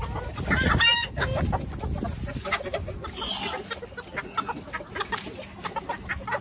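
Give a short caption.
Backyard chickens clucking, with roosters crowing at intervals, over the low rustle and thumps of someone walking on dirt.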